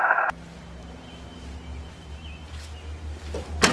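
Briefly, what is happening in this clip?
Radio receiver static.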